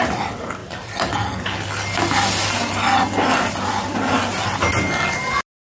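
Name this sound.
spoon stirring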